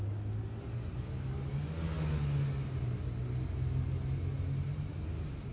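A car's engine rumbling as it drives past close by. The engine pitch lifts slightly and the sound swells about two seconds in, then eases off.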